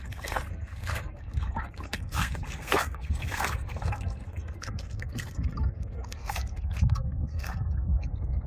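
Water splashing and slapping against a moving canoe's hull in irregular bursts, over a steady low rumble.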